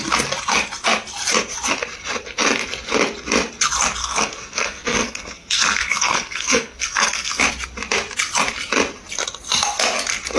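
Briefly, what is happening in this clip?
A person biting and chewing hard clear ice close to the microphone.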